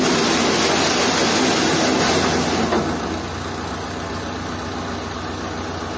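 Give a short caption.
Old Toyota Dyna dump truck's engine held at raised, steady revs to drive the tipping hoist.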